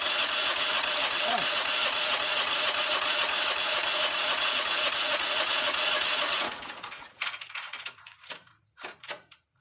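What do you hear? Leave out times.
Cub Cadet HDS 2145 lawn tractor engine cranking on its starter without catching, powered from a jump-starter pack.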